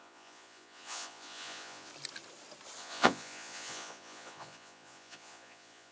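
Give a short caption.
An angler handling tackle in a small boat: scattered rustling and light clicks.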